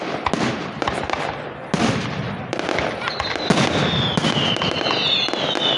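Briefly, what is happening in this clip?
Fireworks display: aerial shells launching and bursting in a rapid, irregular series of bangs.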